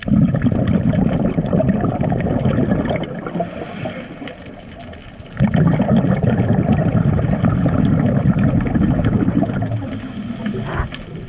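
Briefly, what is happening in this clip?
Muffled underwater sound through a camera housing.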